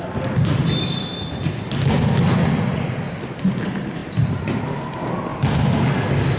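Futsal balls being kicked and striking the keeper and the court floor in a goalkeeper drill: a series of sharp thuds, about six in all, roughly a second apart, echoing in a large sports hall.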